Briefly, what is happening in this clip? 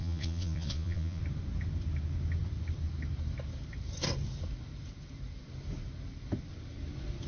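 Low, steady rumble of road and engine noise inside a slowly moving car's cabin.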